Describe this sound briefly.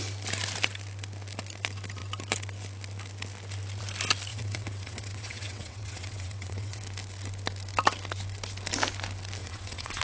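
Dry twigs and sticks rustling and snapping as they are handled and piled onto a small, newly lit wood fire, with scattered sharp cracks all through and a steady low hum underneath.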